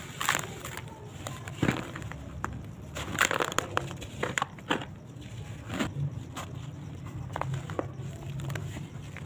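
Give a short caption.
Hands squeezing and crumbling dry sand-cement mix.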